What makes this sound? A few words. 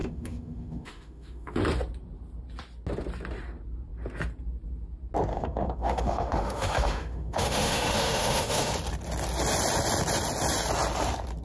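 plastic bag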